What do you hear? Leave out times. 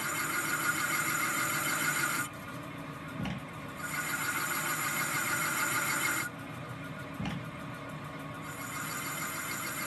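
Lathe boring out a BMW N54 turbocharger's cast-aluminium compressor housing.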